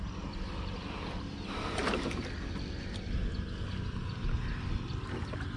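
Low rumble of wind buffeting the microphone out on open water, with scattered small clicks and a brief louder rush of noise about one and a half seconds in.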